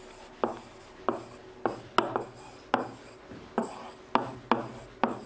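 A pen knocking and scraping on the hard surface of an interactive whiteboard as words are hand-written. There are sharp taps at the start of the strokes, about two a second and unevenly spaced, each trailing off briefly.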